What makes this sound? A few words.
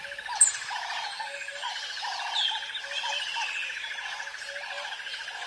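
birds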